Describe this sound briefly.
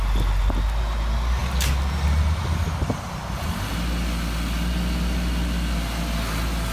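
Model truck's simulated diesel engine sound running, its pitch stepping up and down as it drives.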